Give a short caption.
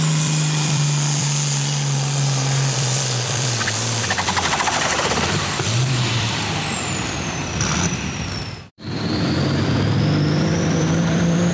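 Turbocharged diesel engines of hot farm pulling tractors at full throttle under load. First an International Harvester.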